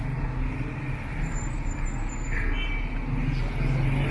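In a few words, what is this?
vehicle engine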